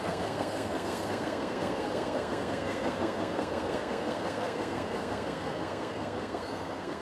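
Coal hopper cars of a freight train rolling past, a steady rumble of steel wheels on rail that eases off slightly near the end as the last cars go by. A short faint wheel squeal comes about six and a half seconds in.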